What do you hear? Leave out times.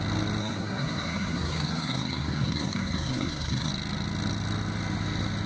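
Husqvarna P-ZT60 zero-turn riding mower running at working speed with its deck cutting grass: a steady engine drone.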